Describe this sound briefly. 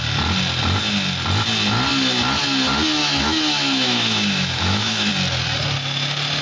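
Yamaha Sniper 155's single-cylinder engine idling with a fast, even putter.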